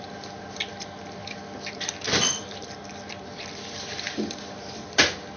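Metal spoon clinking and knocking against a ceramic mixing bowl several times, one clink ringing briefly about two and a half seconds in and two sharper knocks near the end, over a steady low kitchen hum.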